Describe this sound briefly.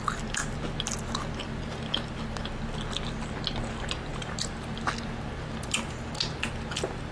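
Close-miked chewing and crunching of a crispy, batter-fried Korean corn dog, with many sharp, irregular crunches.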